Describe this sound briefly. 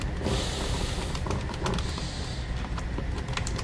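Spur embedder's toothed wheel rolled along a frame wire over a sheet of beeswax foundation, giving a run of light, irregular clicks with two short soft scraping hisses, as the wire is pressed into the wax.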